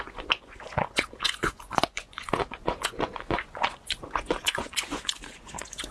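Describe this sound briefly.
Close-miked eating of meat-filled sticky-rice zongzi with a crispy topping: irregular crunching, biting and chewing, with a few louder crunchy bites. The dumplings are also pulled apart by gloved hands.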